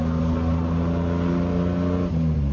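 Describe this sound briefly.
Suzuki Cultus's three-cylinder engine running through an aftermarket exhaust, heard from inside the cabin while driving.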